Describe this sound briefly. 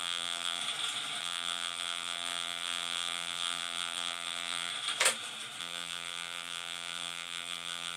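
Pro-Ject VC-S record-cleaning machine: the platter drive runs with a steady whine of several tones and a few sharp clicks. This running noise has grown worse after about 60 records.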